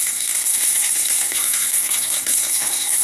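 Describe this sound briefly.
Tinapa (smoked fish) frying in hot oil in a shallow pan: a steady sizzle with frequent crackles and pops of spitting oil.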